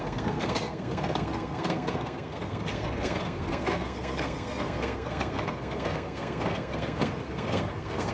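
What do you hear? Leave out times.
Old gear hobbing machine running, its rotating hob cutting sprocket teeth into a stack of steel blanks.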